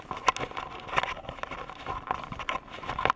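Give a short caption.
Handling noise from a handheld camera being moved and repositioned: irregular clicks, knocks and rustles, over a faint steady tone.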